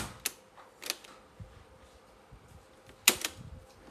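Piano-key transport buttons of a vintage cassette deck clicking as they are pressed and released: a pair of sharp clacks at the start, another about a second in, and a louder pair just after three seconds, over a faint steady hum.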